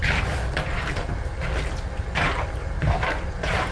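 A hand squishing and turning raw, seasoned chicken breast pieces in a bowl: soft, irregular wet squelches.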